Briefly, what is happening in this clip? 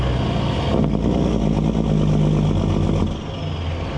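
Kenworth semi's diesel engine running under load, pulling a lowboy with a bulldozer on it. Its note breaks and changes several times as the driver shifts gears, and a turbo whistle falls in pitch at some of the shifts.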